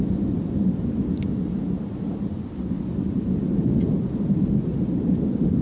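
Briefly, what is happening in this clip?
Distant thunder rumbling continuously, swelling and fading in slow rolling waves.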